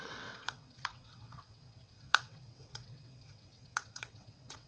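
Sticky adhesive tape being peeled and unwound by hand from a key: a short rustle at the start, then scattered sharp little clicks and crackles, the loudest a little over two seconds in.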